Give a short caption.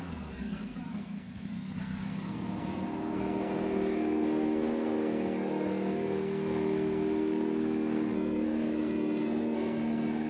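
Porsche 944 Turbo's turbocharged inline-four, with a Garrett GT turbo, running on its first start-up after a custom build.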